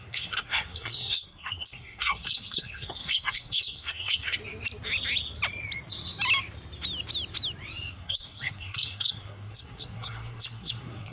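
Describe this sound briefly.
Asian glossy starling calling.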